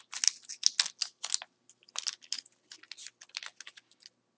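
Light, irregular clicking and tapping of small hard parts being handled: a spur gear and a small 5 mm by 11 mm ball bearing being worked by hand. The clicks thin out near the end.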